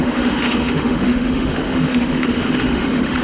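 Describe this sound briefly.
Mountain bike rolling along a dirt singletrack: tyre noise on dirt and wind on the microphone, with a steady buzz and scattered clicks and rattles from the bike and trail.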